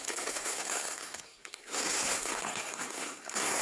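Dry grass and brush crunching and rustling underfoot as someone pushes through tall dry scrub, in uneven crackling stretches with two short pauses and the loudest stretch near the end.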